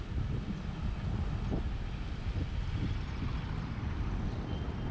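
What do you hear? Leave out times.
Wind buffeting the microphone of a camera riding on a moving bicycle: a loud, uneven low rumble mixed with road noise.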